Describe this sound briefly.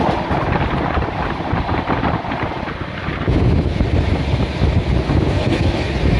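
Moving train heard from on board: the steady running noise of wheels on the rails, a continuous rumble and rattle.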